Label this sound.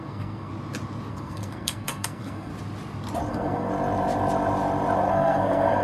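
compressed air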